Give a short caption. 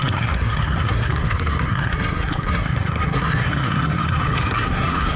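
Motorcycle engine running steadily while riding, with road and wind noise.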